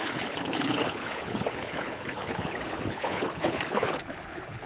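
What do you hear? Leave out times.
Water rushing and splashing along the hull of a small boat under way, with wind noise on the microphone.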